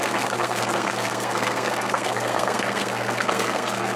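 Shrimp curry sauce boiling in a pot: a steady bubbling with many small pops, over a steady low hum.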